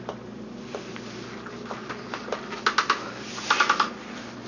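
Battery-powered Undercover Mouse cat toy switched on and running, its motor driving the wand under the nylon skirt. A faint steady hum, with two short bursts of rapid clicking about three and four seconds in.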